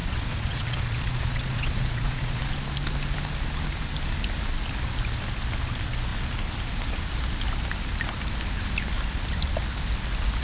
Berlin, Alt-Friedrichsfelde, Dreiecksee - train junction, pond ambience
22:33 Berlin, ALt-Friedrichsfelde, Dreiecksee - train triangle, pond ambience
Deutschland, 29 August 2021, 22:33